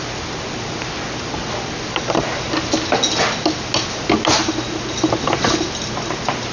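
A Boston terrier tussling with a plush toy on carpet makes an irregular run of soft clicks, taps and knocks. They start about two seconds in, are loudest about four and a half seconds in, and die away near the end.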